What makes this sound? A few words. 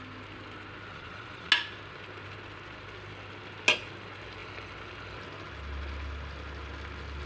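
stirring pot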